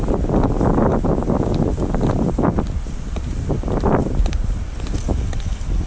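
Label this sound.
car door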